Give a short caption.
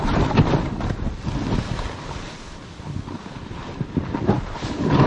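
Wind buffeting the microphone while ski or board edges scrape and hiss through tracked, chopped-up powder snow on a fast descent.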